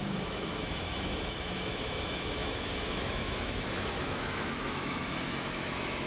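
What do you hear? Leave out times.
Airbus A330-300's twin Rolls-Royce Trent 700 turbofans at takeoff power during the takeoff roll: a loud, steady jet noise with a faint high whine.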